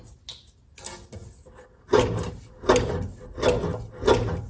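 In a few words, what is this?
handling noise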